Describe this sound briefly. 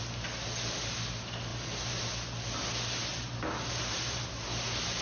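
Paint roller on an extension pole rolling wet epoxy across a concrete garage floor.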